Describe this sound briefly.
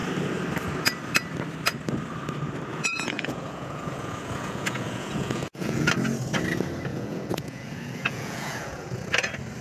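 Steel tyre levers clinking and scraping against a steel wheel rim as a tractor tyre's bead is pried off, in a string of short sharp metallic clicks over a steady low rumble.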